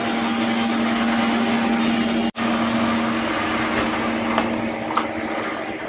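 A steady electric machine hum over a broad hiss, briefly cutting out about two and a half seconds in, with a couple of faint clicks near the end.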